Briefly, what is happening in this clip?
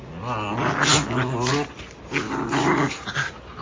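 Dogs and a puppy growling as they play-fight, in repeated bouts of low growls rising and falling in pitch.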